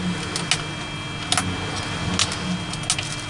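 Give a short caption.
Irregular clicks and light clatter of small plastic electrical parts, relay sockets and terminal blocks, being handled, pulled from a plastic bag and set down on a steel worktable and into a control panel.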